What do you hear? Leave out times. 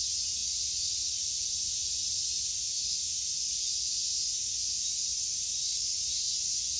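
A dense chorus of summer insects: a steady, unbroken high-pitched shrill hiss that does not pause or change.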